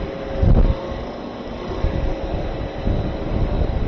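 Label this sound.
recovery machine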